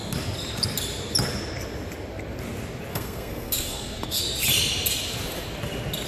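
Basketballs bouncing on a hardwood gym floor: a handful of sharp thuds over the steady background din of a large gym, with brief high squeaks of sneakers on the court.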